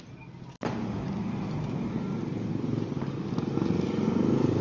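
Motorcycle engine running on the street, growing louder over the last couple of seconds. The sound breaks off abruptly about a second in before the engine noise starts.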